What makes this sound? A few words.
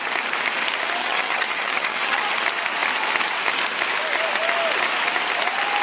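audience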